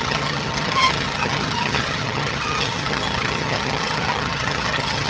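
County crawler tractor, a tracked Fordson Major, running steadily under load as it pulls a plough, with a few short high chirps about half a second in and near the end.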